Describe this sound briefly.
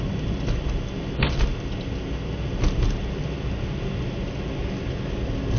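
Car driving on a snow-covered road, heard from inside the cabin: a steady low rumble of engine and tyres.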